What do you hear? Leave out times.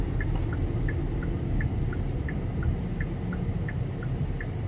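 Car cabin sound while driving: a steady low road and engine rumble.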